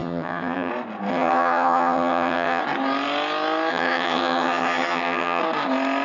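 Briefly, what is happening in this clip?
Hillclimb race car engines at full throttle.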